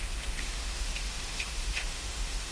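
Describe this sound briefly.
Kayak paddling: water trickling and dripping off the paddle blade with small light splashes, over a low steady rumble.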